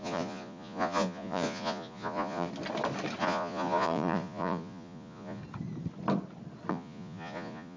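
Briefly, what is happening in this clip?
Wooden marionette dog clattering on wooden deck boards.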